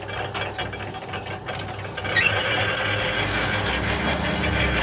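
Sugarcane juice crushing machine running, its rollers and gears rattling over a low hum. About two seconds in it grows louder, with a short rising squeak, as cane is fed through the rollers.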